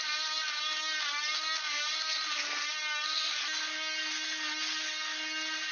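A handheld power tool's motor running steadily with a high whine as the joints of an old concrete slab are cleaned out. Its pitch wavers and sags for a couple of seconds, as if briefly under load.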